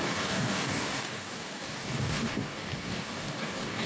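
Audience applause, dying down about a second in, with low bumps from a microphone being handled and adjusted on its stand.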